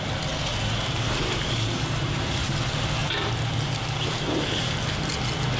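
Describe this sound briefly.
Water spraying from a handheld shower head onto lathered hair and splashing into a shampoo basin, a steady hiss.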